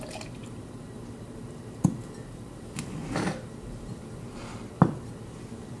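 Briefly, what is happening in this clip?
Glass coffee server of freshly brewed pour-over coffee being handled.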